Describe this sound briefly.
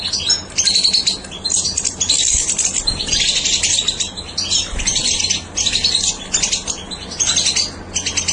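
A group of European goldfinches, adults and young, twittering with rapid high chirps almost without pause, broken by short gaps.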